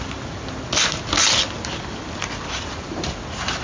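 Rustling of a plastic silk-screen transfer sheet and its paper backing being handled, with two sharp crinkles about a second in and a few faint ticks after.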